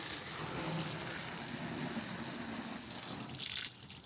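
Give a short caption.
Water from a hose spraying onto the floor inside a boat hull.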